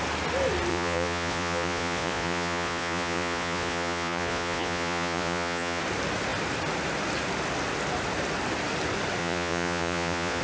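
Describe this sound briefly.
Heavy tropical downpour: steady, even rain falling on foliage and waterlogged ground.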